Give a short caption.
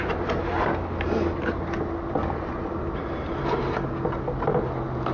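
Cardboard packaging handled by hand: scattered light taps, scuffs and rustles as a box insert is lifted.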